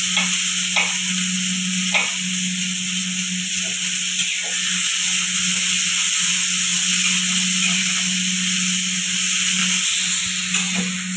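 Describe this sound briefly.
Chopped onions and garlic sizzling on a flat steel tawa over a gas burner as they are browned. A steel spatula scrapes and clicks against the pan again and again as they are stirred.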